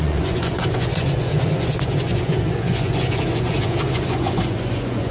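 Steady low hum of a running R600a refrigerator compressor, the freezer cooling and frosting up again after a leak repair. Many short scratchy rubbing and handling noises as a hand brushes the frosted, sandpaper-rough freezer wall.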